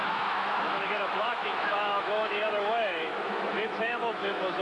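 Basketball arena crowd noise, a dense din of many voices with shouts rising out of it, heard through a television broadcast.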